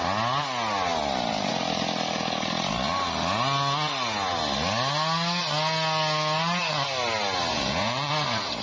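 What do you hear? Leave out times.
Stihl MS 382 two-stroke chainsaw revving up and dropping back over and over as it cuts through the limbs of a felled tree, with a few steadier stretches held under load.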